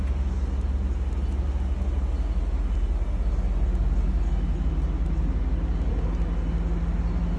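Third-generation Chevrolet Camaro convertible's engine idling with a steady low rumble.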